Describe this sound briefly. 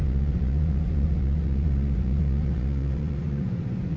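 The 1928 Ford Tri-Motor's Pratt & Whitney Wasp nine-cylinder radial engines running steadily in cruise flight, heard from inside the cabin.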